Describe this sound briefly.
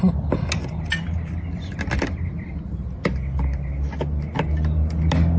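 Thin putty knife clicking and scraping against the aluminium frame and track of a sliding screen door as it levers the door's wheel into the track: a string of sharp metal clicks.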